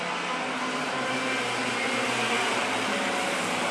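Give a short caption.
Racing kart engines running on track, several at once, their pitch rising and falling as the drivers work the throttle.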